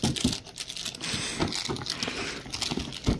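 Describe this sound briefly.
Cats scrambling and pawing inside fabric pop-up play tunnels.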